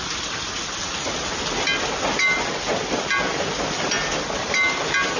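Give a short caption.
Steady rain hiss.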